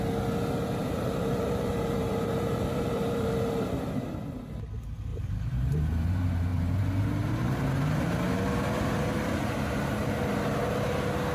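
A 4x4's engine running under load with a steady high whine. It eases off about four seconds in, then revs back up, rising in pitch, and holds before dropping off near the end.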